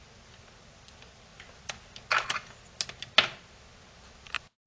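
Scattered light clicks and knocks of a power cable and its DC barrel plug being handled and laid on a wooden workbench, several in quick succession in the second half, the loudest about three and a half seconds in.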